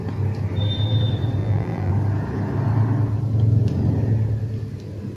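Low background rumble that swells through the middle and eases off near the end, with a brief thin high tone about half a second in.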